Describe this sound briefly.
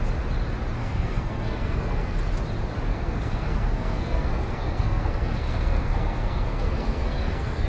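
Steady low rumbling vehicle noise.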